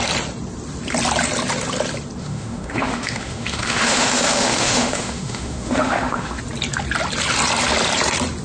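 Two porous bath sponges squeezed again and again in a basin of plain rinse water, water gushing and trickling out of them with each squeeze, about five times. This is the plain-water rinse that clears the last suds from the sponges.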